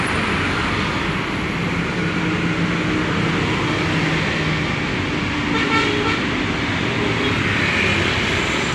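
Roadside traffic of buses, cars and motorcycles passing, with tyre and engine noise throughout. A low engine drone runs through the middle as a bus goes by, and a brief vehicle horn sounds about six seconds in.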